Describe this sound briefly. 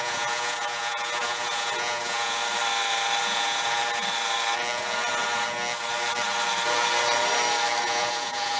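Electric motor spinning a wire wheel while metal letterpress quoin parts are held against it to scrub off rust: a steady motor hum under constant scratchy brushing, with occasional ticks.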